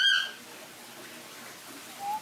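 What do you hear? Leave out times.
Parrot calling: three pairs of short, loud, slightly falling calls, with a short rising note just before the last pair.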